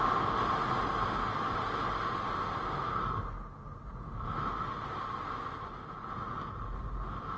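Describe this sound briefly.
Wind rush and the inline-four engine of a Honda CBR600F4i sportbike running at road speed, heard from a helmet-mounted camera as one steady loud roar of air and engine.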